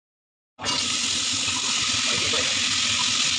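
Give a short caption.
Wet vegetables and beans sizzling in hot oil in a steel wok.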